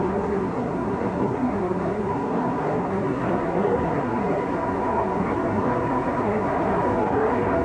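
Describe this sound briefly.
Distant CN freight train approaching behind its two diesel locomotives, an SD70M-2 and an ES44DC, heard as a steady engine drone that grows slowly louder.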